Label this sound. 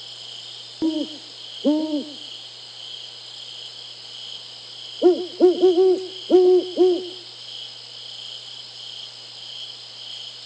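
owl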